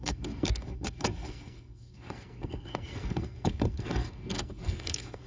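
Screwdriver backing out a Phillips screw under a car dashboard: irregular light clicks and rattles of the tool against the screw, plastic trim and wiring harness, easing off briefly about one and a half seconds in.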